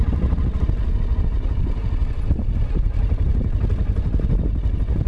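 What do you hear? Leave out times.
Aprilia Pegaso motorcycle's single-cylinder engine running at riding speed, with wind buffeting the camera microphone as a heavy low rumble.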